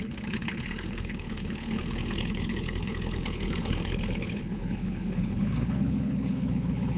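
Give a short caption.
Boss Hoss motorcycle's 350 cubic-inch Chevrolet V8 engine running.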